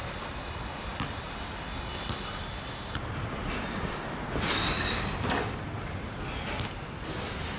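Nike True Grip basketball bouncing on an outdoor court, a few sharp, irregularly spaced bounces over a steady low background rumble.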